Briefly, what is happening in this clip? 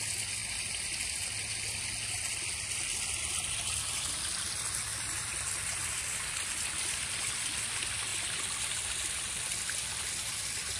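Koi pond waterfall: water running steadily over stacked stones and splashing into the pond.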